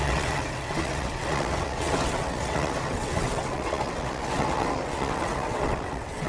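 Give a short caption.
An express train passes at speed behind a WAP-7 electric locomotive.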